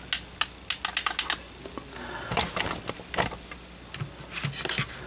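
Irregular light clicks and taps of plastic model parts being handled, with a quick run of clicks about half a second in and a single louder knock near the middle.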